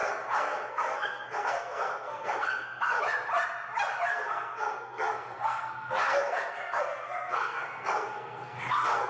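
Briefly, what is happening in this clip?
Dogs barking and yipping without a break, many short calls overlapping, over a steady low hum.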